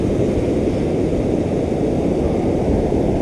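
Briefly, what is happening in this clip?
Surf breaking on a sandy beach: a steady rush of waves that swells and eases, with wind buffeting the microphone.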